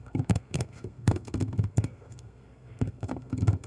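Typing on a computer keyboard: a quick, irregular run of key clicks that pauses briefly past the middle, then starts again.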